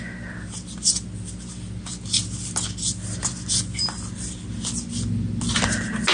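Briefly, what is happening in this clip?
Photocards being handled and sorted by hand: faint soft clicks and light taps of card on card.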